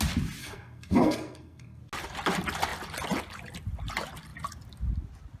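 A dog vocalizes loudly about half a second in, then water splashes and sloshes repeatedly in a small plastic paddling pool as a dog thrashes around in it.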